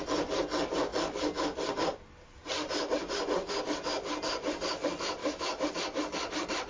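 Handsaw cutting through a pine block: quick, regular strokes, about four a second, with a brief pause about two seconds in.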